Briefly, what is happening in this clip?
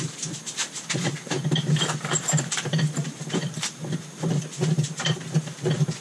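Pipe wrench working the steel top cap of a bottle jack clamped in a bench vise, turning it loose: a run of irregular light metal clicks, taps and scrapes.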